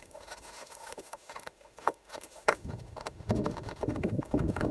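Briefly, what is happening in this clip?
Utility knife scraping and slicing through tar paper (roofing felt), trimming its frayed edge along a routed slot, in short scratchy strokes with small clicks.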